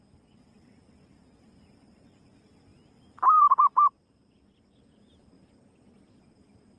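Zebra dove (perkutut) cooing once, about three seconds in: a short phrase of a rising note followed by three quick notes. It is a lure call of the kind used to draw wild zebra doves to a trap.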